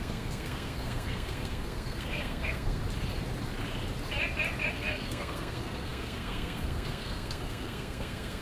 樹蛙亭, 埔里鎮桃米里 - After the thunderstorm
Frogs chirping, After the thunderstorm, Insects sounds, Dogs barking
Nantou County, Puli Township, 桃米巷29-6號